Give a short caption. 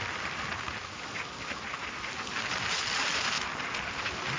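Steady rushing wind and road noise on the microphone of a motorcycle ridden at speed during a drag run.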